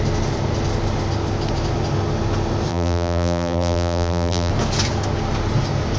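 Mitsubishi Crystal Mover rubber-tyred people mover heard from inside while moving: a steady low rumble with a constant motor hum, and a short rising whine near the end.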